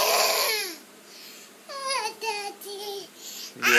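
A toddler's loud, high-pitched gleeful squeal that falls in pitch at its end, followed by a few shorter babbled vocal sounds.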